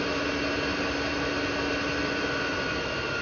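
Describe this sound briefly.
Chinese diesel air heater running on waste oil thinned with diesel.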